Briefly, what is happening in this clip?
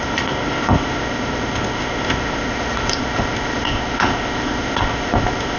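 Hands handling slime and things on a tabletop, making about a dozen small, scattered clicks and pops against a quiet room.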